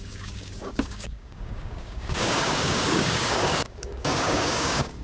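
Compressed air hissing out of a mountain-bike suspension air spring through its Schrader valve as it is let down from about 150 psi. The air is released in two loud bursts with a short break between them.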